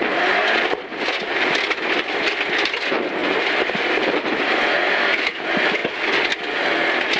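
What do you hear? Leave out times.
Rally car driven flat out on a gravel stage, heard from inside the stripped cabin: the engine revs up and drops repeatedly through gear changes, over a constant rush of tyre and road noise with many short knocks and rattles from the car going over the rough surface.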